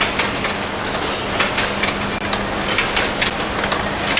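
Automatic chain-making machine running as steel wire feeds in through its guide rollers: irregular sharp metallic clicks, about two or three a second, over a steady low hum.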